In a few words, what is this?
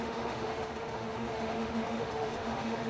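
machine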